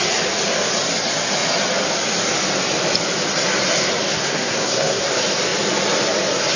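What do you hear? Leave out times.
Oxy-fuel heating torch flame burning with a loud, steady rush as it heats bent steel square tubing red hot for straightening.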